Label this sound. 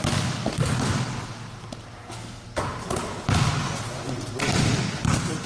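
basketball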